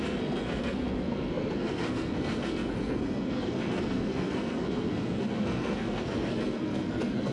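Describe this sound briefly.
Freight train's boxcars rolling past: a steady rumble of steel wheels on rail, with a repeated clickety-clack of wheels crossing rail joints.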